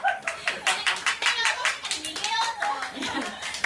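A small crowd's hand clapping, densest in the first couple of seconds, with voices talking and calling out over it.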